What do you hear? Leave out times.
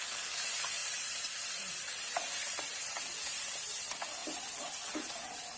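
Dried anchovies frying in hot oil in a wok: a loud sizzle that slowly dies down.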